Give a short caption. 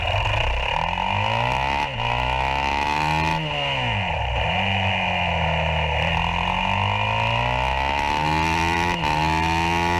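Yamaha YZ450F single-cylinder four-stroke engine heard onboard at racing speed.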